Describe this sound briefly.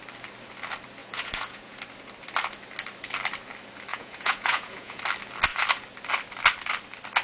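Type A II 3x3 speedcube being turned one-handed, its plastic layers clicking in quick irregular runs with short pauses between.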